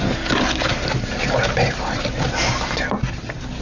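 A hand mixing butter into a flour mixture in a baking pan: irregular soft squishing and rustling with small ticks, and one sharper click a little after three seconds in.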